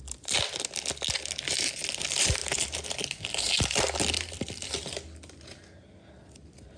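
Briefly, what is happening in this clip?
Foil wrapper of an Upper Deck hockey card pack being torn open and crinkled by hand.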